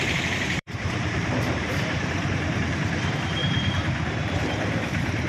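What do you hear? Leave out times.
Roadside street noise: traffic running past and people talking.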